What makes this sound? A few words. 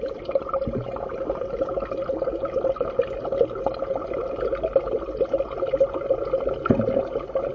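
water bubbling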